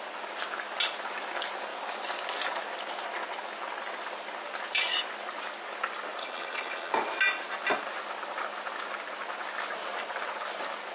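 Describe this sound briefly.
A pot of chicken pieces boiling steadily on a stove, a continuous bubbling hiss.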